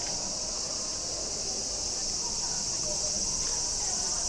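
Steady, high-pitched chorus of summer insects, a continuous shrill drone.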